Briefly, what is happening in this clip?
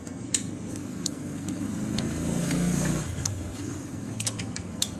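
Wrench work on the cylinder head nuts of a Honda Wave 125 engine.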